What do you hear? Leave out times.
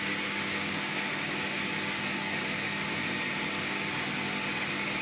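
Metal lathe running steadily: motor and headstock drive giving a constant hum with a higher whine.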